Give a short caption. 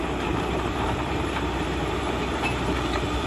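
Caterpillar 434E backhoe loader's diesel engine working under load while pushing soil with its front bucket.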